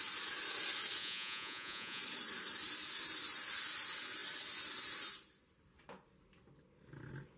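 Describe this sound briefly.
Sauber Brilliance steam cleaner hissing as it jets steam.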